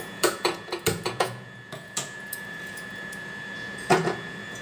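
Handheld gas-stove spark lighter clicking several times in the first couple of seconds as the burner is lit, then a single metallic clank about four seconds in as an aluminium kadhai is set down on the burner grate.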